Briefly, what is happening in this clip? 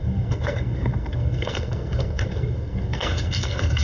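Scattered light clicks and taps from slime-making materials being handled, over a low steady hum.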